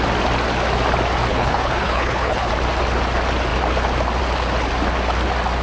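Stream water running over rocks: a steady, soft hiss dotted with small splashes.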